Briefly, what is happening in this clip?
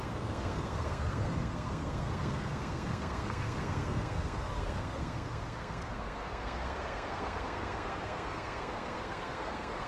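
Creek water rushing over a shallow rock ledge, a steady hiss of a riffle.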